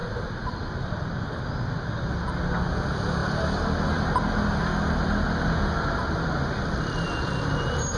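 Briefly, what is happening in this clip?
Street traffic: car and motorbike engines running and passing in a steady din.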